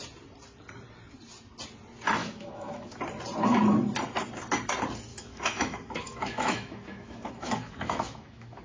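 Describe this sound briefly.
Scattered metal clicks and knocks of hand tools working on the track's idler wheel and tensioner bolt, with a few indistinct voices.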